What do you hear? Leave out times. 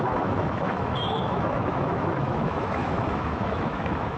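Steady rushing wind and road noise from a vehicle travelling along a road.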